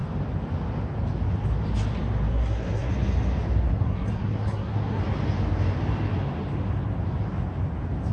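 Steady low rumble of city traffic, with a few faint ticks over it.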